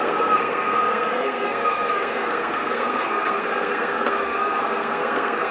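Silvercrest stand mixer's motor running steadily with a constant whine, under load as it kneads a stiff dough of 500 g flour and 300 ml water.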